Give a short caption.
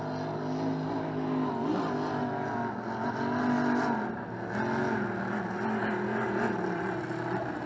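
Inboard racing powerboat engines running at high revs across the water, their pitch rising and falling as the boats accelerate and turn.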